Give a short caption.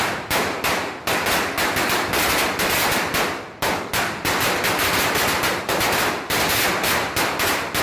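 A Gnanavel Fireworks 5000-wala string of firecrackers bursting in a rapid, continuous chain of bangs.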